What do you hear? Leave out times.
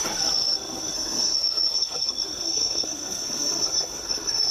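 RC rock crawler's electric motor and gearbox whining as it crawls up rock, the pitch rising and falling with the throttle, over a steady high-pitched whine.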